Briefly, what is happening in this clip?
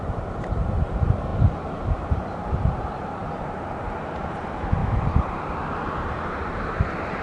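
Wind buffeting the microphone in gusts over the steady sound of a distant idling diesel freight locomotive.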